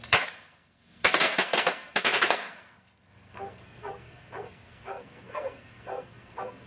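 A pack of firecrackers going off: one sharp bang, then a rapid string of bangs for about a second and a half. After the bangs, a dog barks over and over, about twice a second.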